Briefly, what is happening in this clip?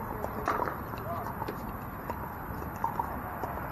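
Pickleball paddles hitting a plastic ball: a few sharp, separate pops.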